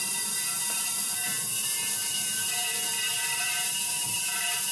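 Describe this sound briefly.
Smirnoff Ice Lightning plasma lamp running, its high-voltage discharge giving a quiet, steady electrical hiss and buzz with several steady whining tones.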